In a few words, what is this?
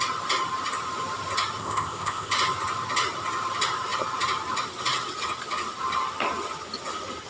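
tapping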